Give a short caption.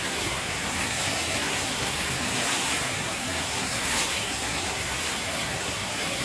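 Floodwater rushing through the open gates of a river barrage.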